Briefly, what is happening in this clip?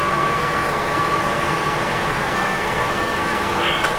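Steady drone of a moving bus heard from inside the cabin: engine and road noise with a steady high whine running through it.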